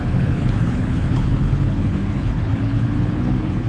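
Traffic noise led by a motor engine running steadily, a constant low hum with no sharp events.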